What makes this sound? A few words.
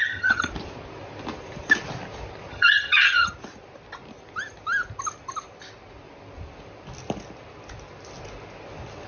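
puppy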